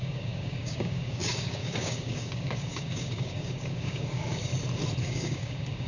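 Comic books being handled and lifted out of a cardboard shipping box: scattered light rustles, scrapes and small knocks of paper and cardboard over a steady low hum.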